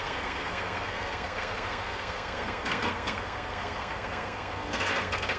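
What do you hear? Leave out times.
Excavator-mounted hydraulic rock breaker hammering limestone over a steady diesel engine.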